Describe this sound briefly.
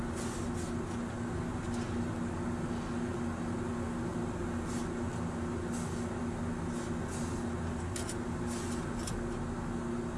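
Steady hum of running commercial refrigeration equipment, a compressor and condenser machinery with a constant low electrical drone. Scattered light clicks of small wiring parts being handled sound over it.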